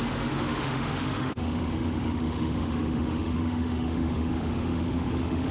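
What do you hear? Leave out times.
Limited Modified dirt race car's fresh engine heard from inside the cockpit.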